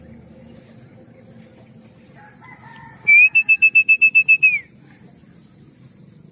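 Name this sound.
whistle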